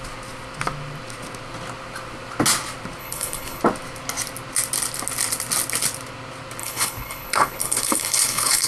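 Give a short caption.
A trading-card pack wrapper being torn open and crinkled in several bursts.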